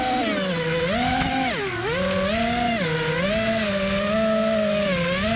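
FPV quadcopter's electric motors and propellers whining, the pitch swooping up and down about once a second with the throttle, heard from the camera on board.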